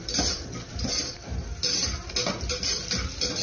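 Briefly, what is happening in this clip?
A metal spoon scraping and clinking against the inside of a pressure-cooker pot, stirring sliced onions in oil.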